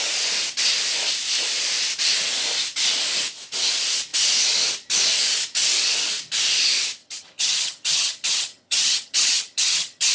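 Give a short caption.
Paint spray gun hissing in repeated trigger pulls.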